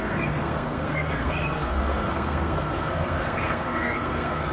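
Small birds chirping, a handful of short rising calls scattered through a few seconds, over a steady faint background hum and rumble.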